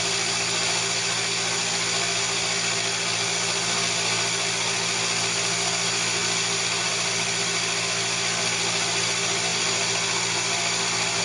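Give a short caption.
PM-30 milling machine's spindle running while a carbide four-flute end mill cuts dry through the cast iron slide, a steady cutting noise with no let-up.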